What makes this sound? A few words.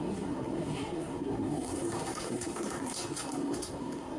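laptop keyboard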